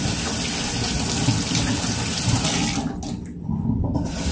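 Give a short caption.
Kitchen sink faucet running steadily as a coffee maker's removable filter basket is rinsed of hot-cocoa residue.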